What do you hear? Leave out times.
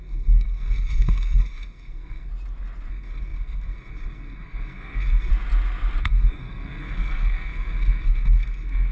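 Mountain bike ride down a dirt and gravel trail: wind rumbling on the camera microphone over the hiss of tyres on loose ground, swelling and easing with speed. Two sharp knocks from the bike over bumps.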